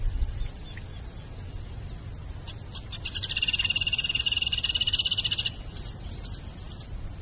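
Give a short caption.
Steady, high-pitched insect trill from crickets or cicadas in the grass, with low wind rumble.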